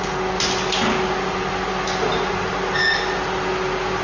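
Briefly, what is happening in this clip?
Steady electric hum of a window-mounted fan.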